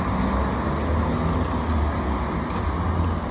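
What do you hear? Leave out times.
Steady road and engine noise inside a moving car, a low rumble with a few light clicks now and then.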